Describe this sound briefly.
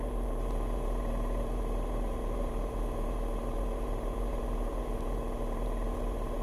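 Steady mechanical hum with several fixed tones, unchanging in pitch and level, like a small engine or motor running.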